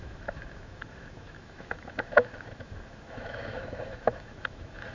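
Irregular clicks and light taps of a fishing rod, spinning reel and rig being handled close by, over a steady low wash of wind and sea.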